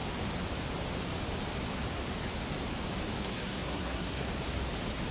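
Steady outdoor background hiss. A short, high, thin whistle falling in pitch sounds three times, about three seconds apart.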